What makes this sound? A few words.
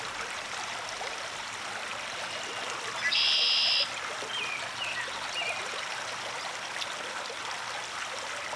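stream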